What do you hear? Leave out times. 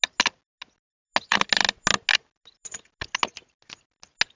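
Metal clicks and knocks from a car alternator's housing being handled and fitted back together.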